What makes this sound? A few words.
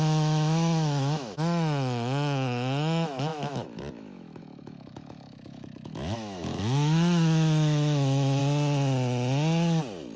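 chainsaw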